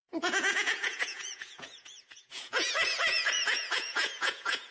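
A person laughing in quick repeated bursts, two long fits of laughter, the second starting about two seconds in.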